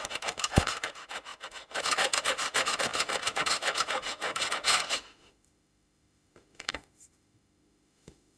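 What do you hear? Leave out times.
Finger-file emery board rubbing back and forth on the switch contacts of a 1970s Hot Wheels Tune-Up Tower, sanding them clean for a better battery connection.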